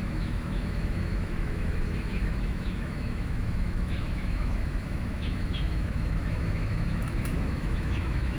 南濱公園, Hualien City - in the Park
Birdsong, Morning at Waterfront Park, The weather is very hot, Children and the elderly
Binaural recordings
Hualien City, Hualien County, Taiwan, 29 August 2014